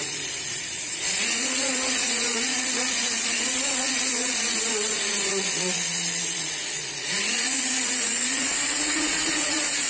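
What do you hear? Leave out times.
A jeweller's handheld rotary tool with an abrasive rubber bit grinding and smoothing the facets of a 16k gold ring.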